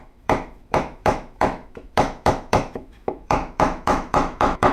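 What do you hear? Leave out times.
Hand-tool work on a workpiece.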